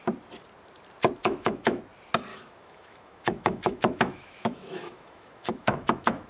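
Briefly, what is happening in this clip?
Knife chopping food on a wooden cutting board.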